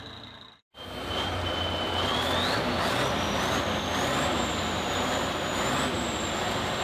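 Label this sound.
truck engine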